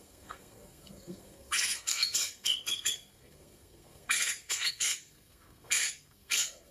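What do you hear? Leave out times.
Caged grey-cheeked bulbul (cucak jenggot) calling in irregular groups of short, loud, harsh notes, with a few brief whistled notes among them.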